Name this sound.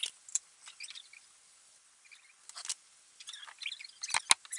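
dishes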